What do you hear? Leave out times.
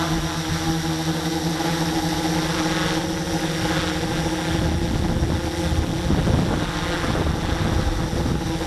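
Electric motors and propellers of a radio-controlled model aircraft, heard from its onboard camera: a steady multi-tone buzz that holds an even pitch.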